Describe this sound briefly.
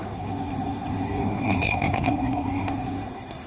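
A tin can humming, resonated at 50 Hz by a homemade inductor, ferrite core and magnet actuator (a 'sound bug') run from a 6 V AC supply.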